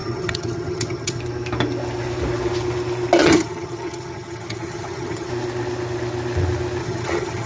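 Steady low hum of the stove area while a lidded saucepan of vegetables simmers on a gas burner. A short, sharp clatter about three seconds in, with a few faint clicks.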